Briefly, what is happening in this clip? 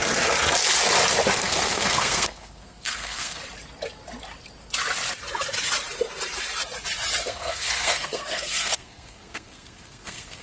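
A stream of water pouring and splashing into a shallow stone-lined pond. It comes in steady stretches with scattered knocks and splashes in between.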